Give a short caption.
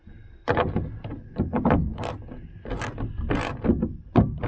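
Socket ratchet clicking in quick back-and-forth strokes as nuts are tightened onto the canopy's mounting bolts. It starts after a short quiet moment and keeps on in bursts of clicks.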